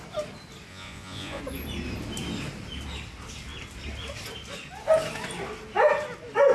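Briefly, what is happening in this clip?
Doberman puppies whining and yipping in short high cries and falling whimpers.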